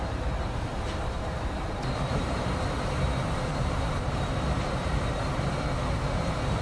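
Steady rumble of wind and sea on the open deck of a warship under way, heaviest in the low end, with a faint steady high whine over it.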